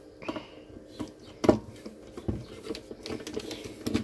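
Scattered light clicks and taps of hands handling a plastic-cased solar charge controller and tools on a workbench, with a sharper knock about one and a half seconds in.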